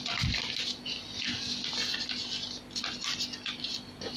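A square of origami paper being handled and creased by fingers against a table: faint paper crinkles and small clicks, coming in a cluster in the first second and a few more later.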